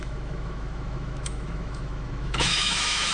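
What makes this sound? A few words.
air ratchet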